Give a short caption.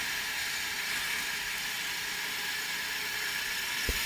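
390cc kart's single-cylinder four-stroke engine running at racing speed, heard from on board with wind and tyre noise as a steady, slightly muffled drone. A few sharp knocks sound through it.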